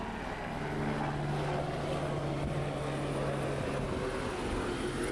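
Small-block Chevy 350 V8 running steadily at idle through dual straight-pipe exhaust, an even low drone.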